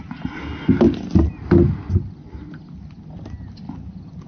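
A hooked largemouth bass being landed beside a plastic fishing kayak: a short run of sharp knocks and splashes, the loudest about one and a half seconds in.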